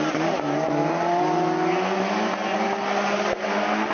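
Racing engine of a Spezial-Crosser autocross buggy (over 1600 cc class) revving hard as it accelerates away on loose gravel, its note climbing, dropping back at a gear change about two seconds in, and climbing again. Scattered sharp clicks and one louder crack about three and a half seconds in.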